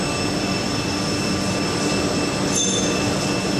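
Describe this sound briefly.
CNC strobe saw blade grinder running while sharpening a circular saw blade, its motors giving a steady whine.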